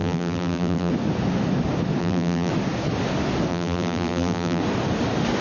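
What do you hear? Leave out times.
Ocean surf: waves breaking and rushing, a steady wash of noise without let-up, with wind on the microphone.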